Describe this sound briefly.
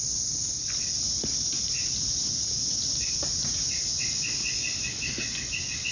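Night-time chorus of crickets and other insects in tropical forest.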